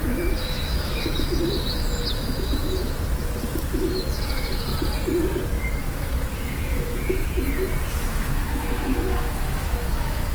Christuskirche, Hamm, Germany - Easter Sunday April 2020
lingering on the old brig walls in the sun for a while, amazed of the quiet street and the sounds of flies gathering here in the warmth… the church is closed, no Easter gatherings here...